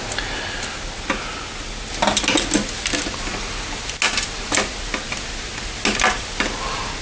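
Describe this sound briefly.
Flush cutters snipping off the excess leads of through-hole resistors on a circuit board: a dozen or so sharp clicks at irregular intervals.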